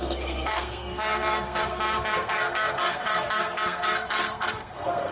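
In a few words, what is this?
horn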